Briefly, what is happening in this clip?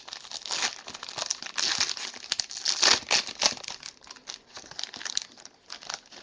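Foil wrapper of a trading-card pack being torn open and crinkled.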